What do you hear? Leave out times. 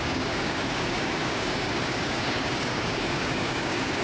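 Water pouring through a dam's open floodgates: a steady, unbroken rush of churning water.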